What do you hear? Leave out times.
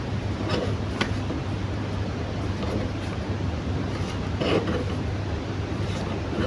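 Soft rubbing and light taps of hands lifting and folding a thin sheet of oiled dough on a wooden chopping board.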